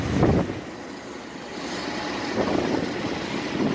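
Low, steady outdoor rumble with no voices, swelling briefly about half a second in and rising again after two and a half seconds.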